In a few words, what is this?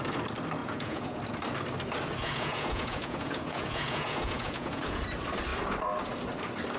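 birds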